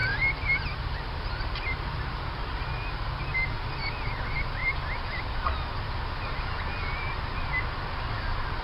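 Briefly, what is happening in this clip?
Birds chirping in short, scattered calls over a steady low hum.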